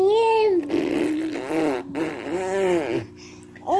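Baby fussing on his tummy: several drawn-out, wavering vocal cries, with a rough, noisy straining sound about a second in.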